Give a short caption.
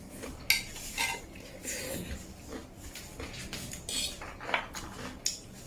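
Metal fork and spoon clinking and scraping on a plate of noodles as food is picked up, in short irregular taps scattered throughout.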